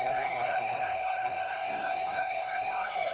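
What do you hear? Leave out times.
Fire engine sirens sounding on the move.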